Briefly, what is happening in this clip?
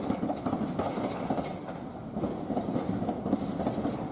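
Iyotetsu Moha 5000 tram on street track.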